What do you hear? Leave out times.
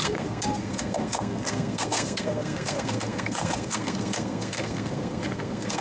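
A horse's hooves stepping on frozen, crusted snow and ground.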